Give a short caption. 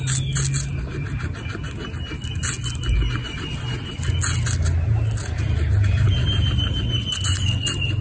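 Guinea pig biting and chewing a slice of raw apple: crisp, irregular crunching clicks in short clusters.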